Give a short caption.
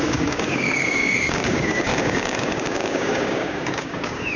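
Fireworks display with dense, unbroken bangs and crackling from shell bursts.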